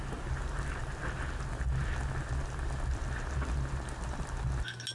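Hot pot broth bubbling at a boil in a shallow pan on a portable gas stove, a dense crackle like rain over a low rumble. About five seconds in it cuts off, and a single sharp clink follows.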